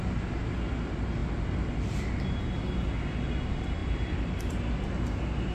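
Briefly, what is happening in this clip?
Steady low background hum.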